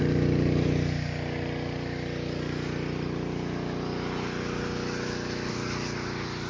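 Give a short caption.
Gas-engine pressure washer running steadily, with the loud hiss of the water jet coming and going as the trigger is held for long stretches and released.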